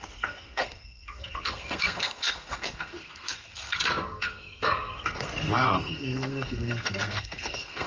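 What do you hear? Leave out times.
Mechanic's tool work during exhaust and engine teardown: scattered clanks and knocks of metal parts and hand tools.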